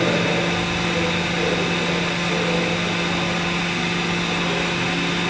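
Steady machinery hum with a constant low tone under a hiss, from the running equipment of a structural load-testing rig.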